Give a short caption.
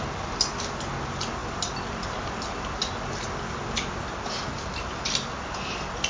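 Small eating sounds from people eating rice and fish with their fingers off ceramic plates.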